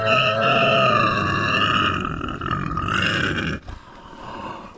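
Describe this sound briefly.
Piglets squealing: two long, high-pitched calls.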